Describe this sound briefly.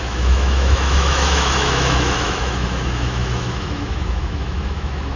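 Lexus RX ABS actuator pump motor running steadily while commanded by the diagnostic tool's air-bleeding routine, flushing brake fluid through the ABS unit.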